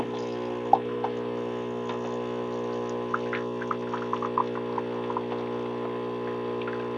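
Gaggia Magenta Plus super-automatic espresso machine humming steadily as it pulls a shot, with a few faint clicks and drips, mostly between about three and five seconds in. The owner judges the shot too fast, about 11 seconds from first drip, giving a watery espresso.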